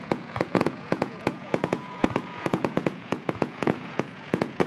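Aerial fireworks display: a rapid, irregular barrage of shell bursts and cracks, several bangs a second.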